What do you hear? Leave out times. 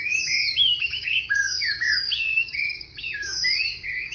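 Songbirds singing.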